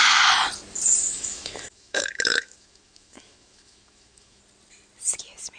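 A person burping very loudly into a close earphone microphone, one long rough burp of about a second that fades out, followed by two short vocal sounds.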